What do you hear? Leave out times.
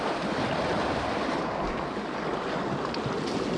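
Sea surf washing over shore rocks, a steady rush of breaking water.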